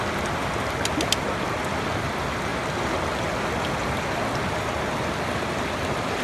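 Shallow creek water running steadily over rocks, with two faint clicks about a second in.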